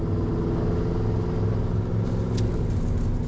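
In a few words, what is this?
pickup truck engine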